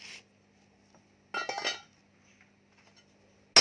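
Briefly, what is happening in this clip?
Light metallic clinks and rattles as the flange and nut are fitted onto a bench grinder's arbor by hand.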